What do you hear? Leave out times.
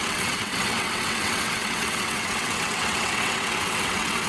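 Furukawa FRD HCR910 hydraulic crawler drill's rock drill hammering steadily as it bores into rock, over the rig's engine running.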